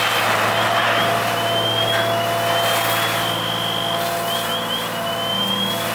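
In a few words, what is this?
heavy machinery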